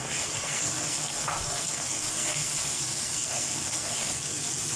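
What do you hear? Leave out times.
Onions, garlic and tomato paste frying in hot oil in a nonstick wok.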